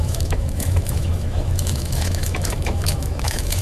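Close-up eating sounds: crusty garlic bread being bitten and chewed, a scatter of small crunches and clicks, over a steady low hum.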